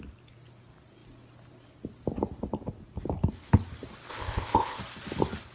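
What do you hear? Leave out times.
Golden retriever chewing and licking at a treat stuffed into a blue rubber toy.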